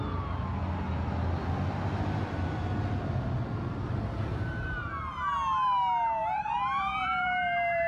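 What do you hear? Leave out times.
Several emergency-vehicle sirens sounding at once.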